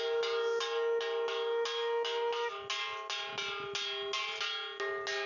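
A conch shell (shankha) blown in a long, steady held note, with a brass puja hand bell rung rapidly at about three strokes a second throughout.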